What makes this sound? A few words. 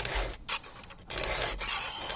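chainsaw file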